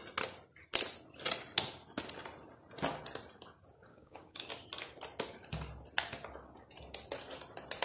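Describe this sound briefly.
Scissors cutting through a stiff clear plastic blister pack.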